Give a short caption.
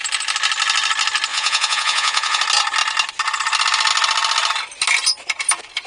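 A small steel scissor-jack center lift being handled.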